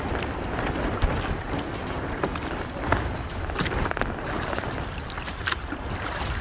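Wind buffeting the microphone over open sea, with scattered light clicks and rustles from a monofilament gill net being hauled in by hand.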